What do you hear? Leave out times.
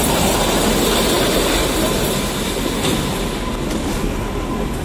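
Kalka–Shimla narrow-gauge toy train running, heard from aboard at an open window: a steady rumble of wheels on the rails with a few faint clicks over the joints.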